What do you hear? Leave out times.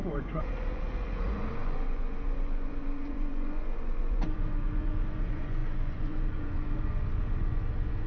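Pickup truck driving across a stubble field, its engine and tyres a steady rumble.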